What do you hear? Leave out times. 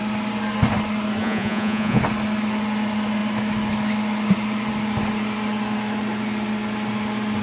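Electric air fryer running with a steady hum from its fan.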